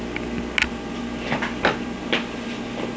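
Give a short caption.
A handful of sharp, irregularly spaced clicks, one close pair among them, over a steady low hum.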